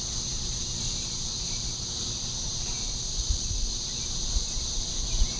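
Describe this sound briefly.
Chorus of many periodical cicadas in the trees: a loud, steady, unbroken high-pitched drone.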